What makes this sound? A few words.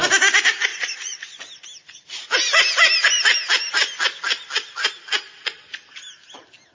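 laughter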